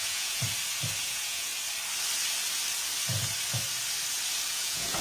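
Chopped eggplant flesh frying in a pan of hot oil and garlic, giving a loud, steady sizzle just after it goes in, with four soft low thuds.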